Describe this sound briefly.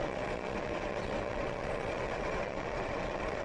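2012 New Flyer XD60 articulated city bus pulling in and standing at a stop, its engine running with a steady tone. A few short hisses of compressed air come from the brakes and doors.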